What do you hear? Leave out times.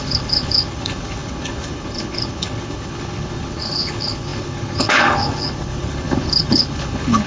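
Young puppies whimpering.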